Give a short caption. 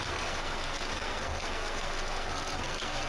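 Thick onion-tomato gravy simmering in an aluminium kadhai: a steady, low bubbling hiss, with a few faint soft taps as whole eggs are set into it.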